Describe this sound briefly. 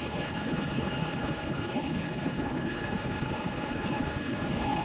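Steady hum and whine of a running aircraft power unit, with several high steady tones that drop in and out.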